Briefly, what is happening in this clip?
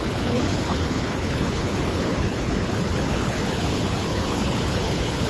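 Steady rushing roar of a broad, heavy waterfall: an even wash of falling water with no breaks.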